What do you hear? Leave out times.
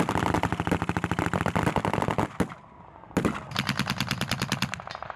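Automatic machine-gun fire in long strings of rapid shots, broken by several short pauses.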